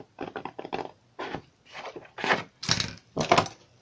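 Scissors cutting through patterned scrapbook paper: a run of short, irregular snips with the paper rustling. Two louder, sharper sounds come about three seconds in.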